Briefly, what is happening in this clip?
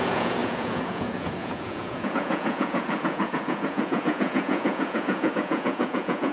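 Passenger coaches rolling past with clattering wheels over the rail joints.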